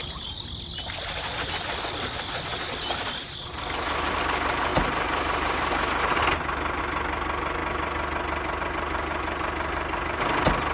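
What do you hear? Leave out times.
Small electric motor of a toy mini tractor running steadily, with a rattle from its gears and drive.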